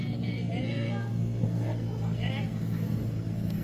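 Players' calls and shouts across a football pitch, over a steady low motor hum.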